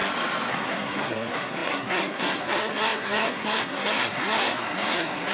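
Several demolition derby car engines running and revving at once, their pitches wavering up and down. From about one and a half seconds in, a rapid pulsing noise of about four a second runs over them.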